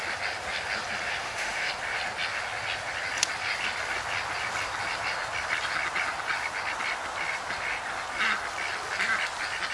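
A flock of ducks quacking continually. Near the end comes a single sharp snap, a bowstring released from full draw.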